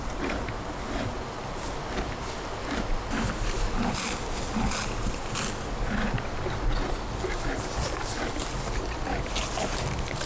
Unnamed Road, Saint-Bonnet-le-Chastel, France - Horse eating and farting
France métropolitaine, France, 28 August, 18:30